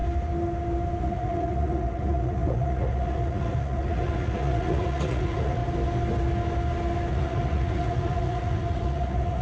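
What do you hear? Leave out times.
Locomotive running light along the track, heard from inside its cab: a steady low running rumble with constant humming tones over it.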